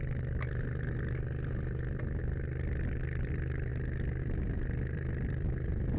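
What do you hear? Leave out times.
Engine on a brush fire truck running steadily at a constant speed, a deep even hum.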